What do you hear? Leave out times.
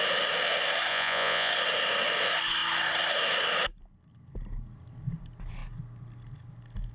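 Pressure-washer nozzle jetting underwater.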